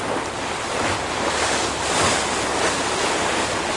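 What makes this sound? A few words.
wind and waves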